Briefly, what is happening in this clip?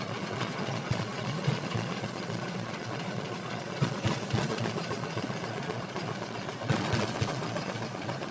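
Steam traction engine working under load as it climbs a steep dirt pile.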